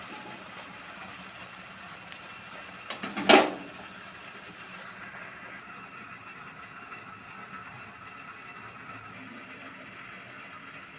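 Bread slices shallow-frying in oil in an aluminium kadhai: a steady sizzle, with one sharp knock about three and a half seconds in.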